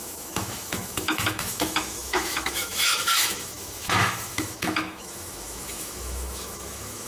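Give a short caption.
Steel spatula scraping and tapping against a tawa while turning and pushing a stack of chapatis heating on it.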